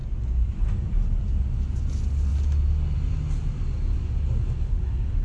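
A steady low rumble, with a few light knocks and rustles as a subwoofer is slid across the table.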